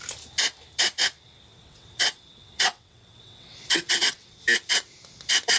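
About a dozen sharp, irregular clicks and ticks over a faint, steady high-pitched whine.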